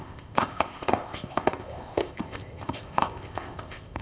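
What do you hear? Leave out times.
One-wall paddleball rally.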